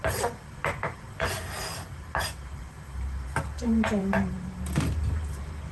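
Chef's knife knocking and scraping on a bamboo cutting board as minced garlic is scraped together into a pile: a series of irregular sharp taps with a short scrape about one and a half seconds in.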